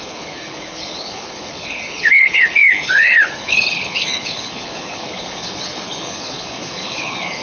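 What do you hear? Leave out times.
Birdsong.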